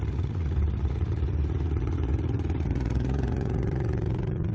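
ATV engine running at low revs, steady at first, then rising slightly in pitch over the last couple of seconds.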